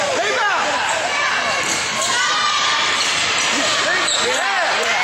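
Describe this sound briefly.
Basketball game in a gymnasium: a basketball bouncing on the hardwood floor, short squeaks from sneakers, and players and spectators calling out, all echoing in the large hall.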